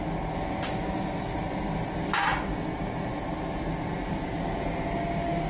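A wire grill basket clatters shut once, briefly, about two seconds in, over a steady low hum. A lighter metal click comes about half a second in.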